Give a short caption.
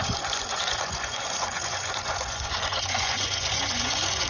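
Metal toy city bus pushed by hand along a rough concrete wall, its wheels rolling and scraping on the gritty surface in a few long pushes with a quieter pause in between.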